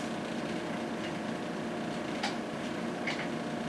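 Steady hum and hiss of an oscilloscope's cooling fan running, with a couple of faint clicks past the middle.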